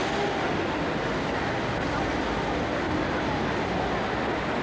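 Steady city street traffic noise, cars and buses passing, with faint voices of passers-by mixed in.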